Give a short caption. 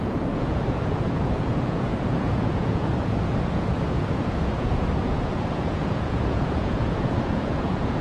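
Steady rushing of a waterfall, a loud even hiss and roar of falling water.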